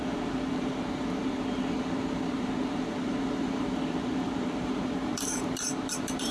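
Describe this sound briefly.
Metal spoon clinking against small ceramic bowls while beaten egg is spooned into them.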